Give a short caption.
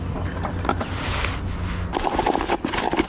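Hands scooping and squeezing wet, claggy groundbait laced with hemp and casters in a plastic bait tub.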